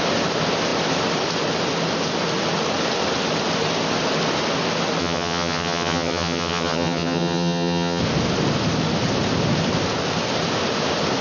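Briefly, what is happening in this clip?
Torrential thunderstorm downpour: heavy rain pouring steadily.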